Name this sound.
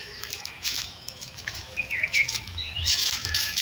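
footsteps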